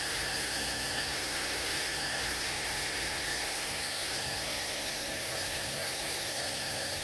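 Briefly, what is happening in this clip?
Electric dog clippers fitted with a #7 blade running steadily, a constant motor hum, as they cut through a dog's coat.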